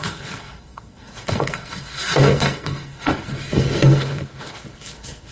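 A long sheet of watercolour paper being lifted and shifted across a table: soft rustling with several short knocks and bumps, the loudest about two and a half seconds in.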